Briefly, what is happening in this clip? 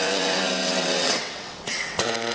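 MIG welding on aluminum plate.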